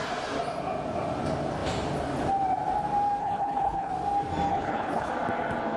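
Ghost-train car rolling along its floor rail, a steady rumble of wheels on the track. A high steady tone joins it from about two and a half seconds in until nearly five seconds.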